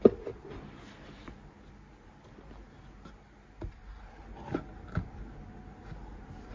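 Cardboard packaging boxes handled by hand: a sharp knock about a third of a second in as a box is set down or bumped, then a few lighter taps and knocks as the boxes are moved and turned.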